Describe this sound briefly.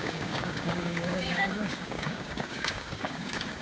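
Many runners' footsteps on a gravel path, a quick irregular patter of footfalls as a pack passes, with voices in the background.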